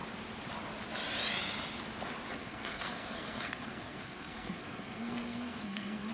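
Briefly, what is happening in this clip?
Steady high-pitched insect drone.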